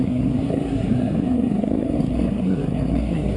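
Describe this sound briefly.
KTM 1190 Adventure R's V-twin engine pulling steadily uphill on loose gravel, its pitch wavering as the throttle is worked to keep the rear wheel from spinning.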